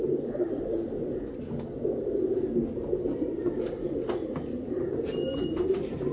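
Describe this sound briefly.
Several male Teddy pigeons cooing, their low coos overlapping without a break, with a few short clicks among them.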